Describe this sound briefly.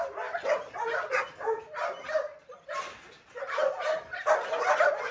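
Several pit bull-type dogs in a kennel barking, yipping and whining in short, high calls almost without pause, eager to be fed.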